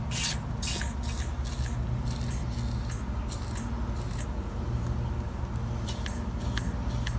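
Aerosol can sprayed in a series of short hissing bursts through an extension straw into a steel bicycle frame's bottom bracket shell, several quick squirts at the start and another run of them near the end.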